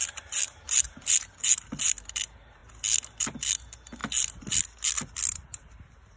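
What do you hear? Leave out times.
Ratchet wrench with a spark plug socket turning a spark plug out of the engine.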